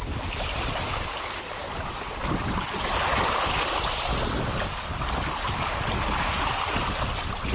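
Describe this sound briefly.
Sea waves washing and splashing against shoreline rocks, with wind buffeting the microphone.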